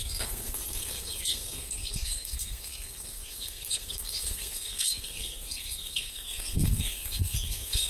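Mixed flock of ground-feeding seed birds, red-cowled cardinals and yellow finches among them, giving many short high chirps and calls, with wings flapping as birds land and take off. There are a few louder low wing thumps about six and a half and seven and a half seconds in.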